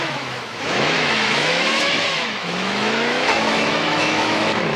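Car engine revving hard, its pitch swinging up and down several times, then settling into a steadier high-revving run about three and a half seconds in.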